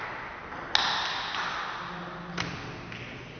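Table tennis rally: the celluloid ball clicking sharply off the paddles and the table in quick succession, about two or three hits a second, with a loud hit about a second in.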